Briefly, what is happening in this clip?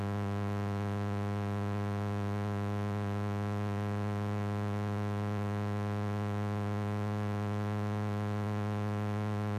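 Steady electrical hum, a low tone with a ladder of evenly spaced overtones that holds exactly the same pitch and level throughout.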